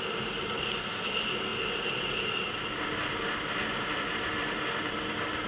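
Warco 280V metal lathe running steadily, its spinning chuck turning a metal rod while the cutting tool takes a cut and throws off chips, with a faint high whine over the steady machine noise.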